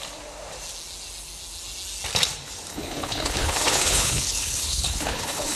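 Mountain bike rolling fast over packed dirt: knobbly tyres hissing on the ground and the rear freehub ticking. The tyre noise gets louder from about two and a half seconds in as the bike carves through a turn.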